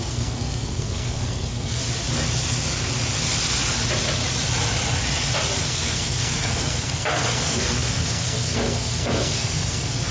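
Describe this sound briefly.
Beef burger patties sizzling on a grill grate over hot coals, with a metal spatula now and then clicking and scraping against the grate.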